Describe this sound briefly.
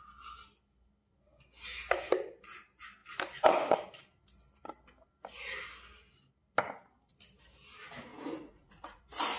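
A kitchen utensil knocking and scraping against a mixing bowl as pancake batter is worked out into a baking dish.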